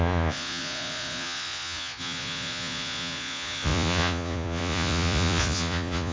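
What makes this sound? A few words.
drill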